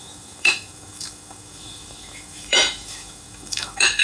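Metal spoon clinking against a plate while scooping macaroni: a light click about half a second in, a louder clink about two and a half seconds in, and a quick run of clinks near the end.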